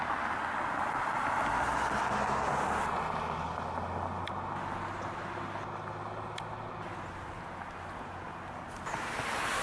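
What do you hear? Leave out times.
Crows cawing while picking up peanuts, with cars going by on the street.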